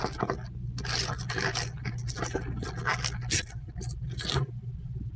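Plastic bubble mailer being torn open by hand, the plastic crinkling and crackling in irregular bursts, the sharpest crackle about four seconds in.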